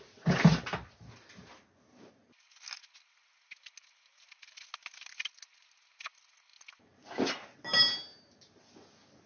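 Small metal clinks and taps of steel bolts and a spanner being handled while a gearbox is bolted to an engine, then a dull knock and a loud, ringing clink of steel on steel about seven and a half seconds in.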